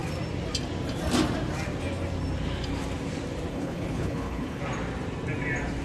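Supermarket produce-section room tone: a steady low hum with faint background chatter. A brief plastic rustle about a second in comes as a thin plastic produce bag is pulled from its roll.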